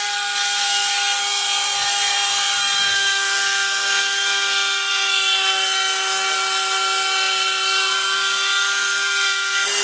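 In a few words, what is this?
power tool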